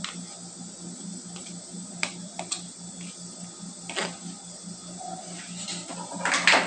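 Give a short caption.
Spoon and spatula stirring flour into bread dough in a bowl, giving irregular light clicks and scrapes against the bowl.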